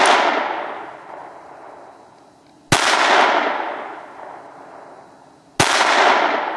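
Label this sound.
pistol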